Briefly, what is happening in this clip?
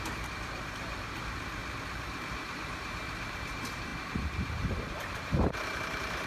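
Fire-service crane truck's diesel engine running steadily at idle, a low steady hum.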